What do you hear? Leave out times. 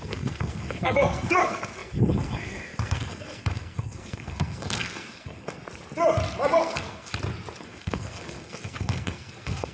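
Voices calling out, with scattered sharp thuds and slaps of a football being thrown and caught by hand and footsteps running on grass.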